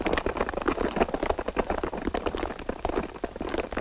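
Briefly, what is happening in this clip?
Footsteps of a large column of men walking on a paved street, many overlapping steps, gradually growing fainter.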